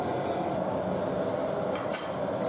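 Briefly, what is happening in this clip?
Steady rushing noise of a gas wok burner under a large wok of boiling broth.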